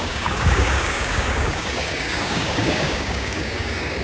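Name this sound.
waves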